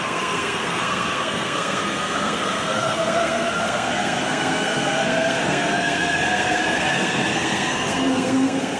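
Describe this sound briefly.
Electric commuter train accelerating away, its traction motors giving a whine that climbs steadily in pitch.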